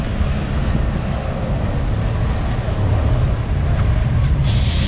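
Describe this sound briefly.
Fuel truck's diesel engine running.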